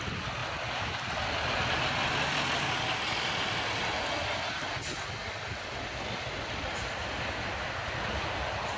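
A heavy police tow truck drives close past, its diesel engine and tyres making a steady rushing noise. The noise swells to its loudest in the middle as the truck goes by, then eases off as it pulls away, with street traffic behind it.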